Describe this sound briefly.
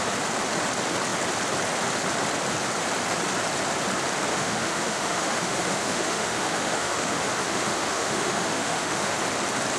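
Mountain creek rushing over boulders: a steady, unbroken wash of water noise.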